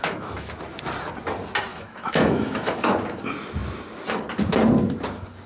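Knocks and clunks of an Electrolux clothes dryer's cabinet being tipped upright and handled, with a heavier thump about four and a half seconds in.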